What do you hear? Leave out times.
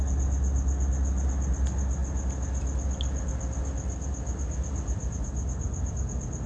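Night chorus of crickets: a steady, continuous high-pitched trill.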